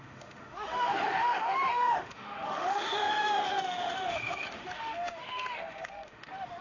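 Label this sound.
voices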